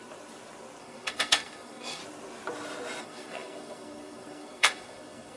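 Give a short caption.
Chicken gizzards deep-frying in a pot of hot oil, a steady sizzle and bubbling, while a black plastic spoon stirs and scoops.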